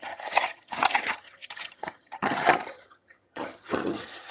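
Foil-wrapped trading card packs crinkling in short bursts as they are handled and lifted out of an opened cardboard box.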